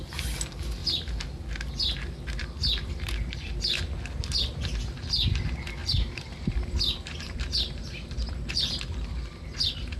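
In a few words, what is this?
bird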